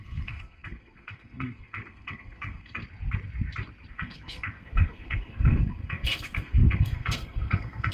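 Yuvraj 215 mini tractor's engine running and driving its mounted agricultural spray pump: a regular knocking beat about three times a second over a low rumble. Brighter hissing bursts come in the second half.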